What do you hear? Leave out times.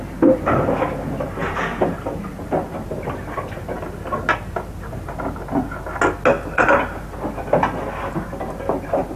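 Irregular clinks and knocks of crockery and kitchenware being handled.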